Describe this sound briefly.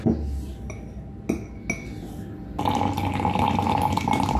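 A run of kitchen sounds.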